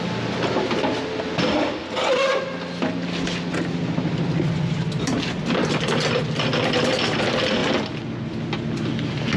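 A truck engine idling with a steady hum that fades out about eight seconds in. Over it come clanks and rattles of equipment being handled, with a sharp knock near the end.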